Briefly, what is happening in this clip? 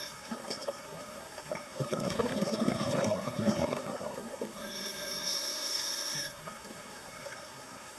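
Scuba diver breathing through an open-circuit regulator underwater.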